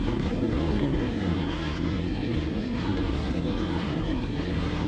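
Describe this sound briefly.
Dirt bike engine running under way off-road, close to the rider's camera, its revs rising and falling.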